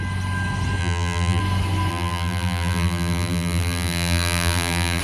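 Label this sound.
train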